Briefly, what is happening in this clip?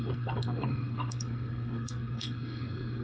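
Light metallic clicks of a lock cylinder and small tools being handled while the ASSA 600 lock is disassembled.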